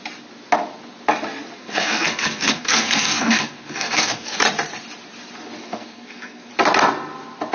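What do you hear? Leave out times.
Metal ash scoop box scraping ash across the firebrick floor of a wood stove's firebox in repeated rasping strokes, with a few sharp knocks of the scoop against the stove.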